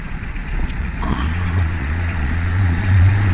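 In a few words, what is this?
engine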